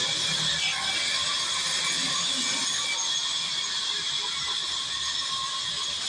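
Sawmill saw running steadily, a continuous high-pitched rushing noise.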